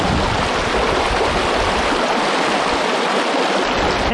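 Small stream flowing, a steady rush of water, with a brief voice near the end.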